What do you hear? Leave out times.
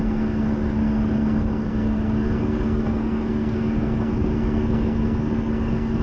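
Bass boat's outboard motor running steadily at cruising speed.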